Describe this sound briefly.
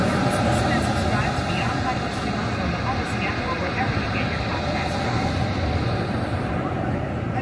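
Talk from a car radio, heard inside the cabin of a car travelling at freeway speed, over steady road and engine noise.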